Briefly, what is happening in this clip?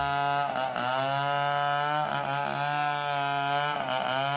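Chainsaw running at high speed while cutting.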